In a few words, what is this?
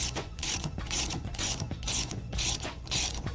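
ratchet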